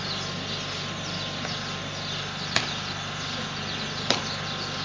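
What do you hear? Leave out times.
Open-air ambience with a steady low hum and faint high twittering, broken by four sharp clicks at uneven intervals.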